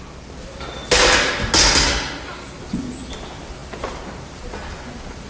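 Two short bursts of rustling and bumping about a second in, then a faint knock near three seconds, over quiet room tone.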